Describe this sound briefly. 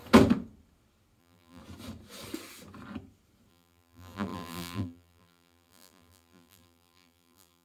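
Black storage box being bumped and shoved across a tile floor by a cat: three bursts of knocking and scraping.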